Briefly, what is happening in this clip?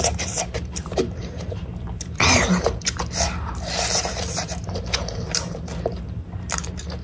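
A person chewing a mouthful of biryani rice, with many small wet mouth clicks and smacks.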